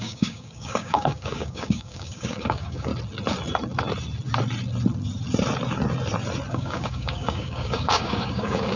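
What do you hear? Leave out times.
Soft, dry cement blocks crushed and crumbled by hand.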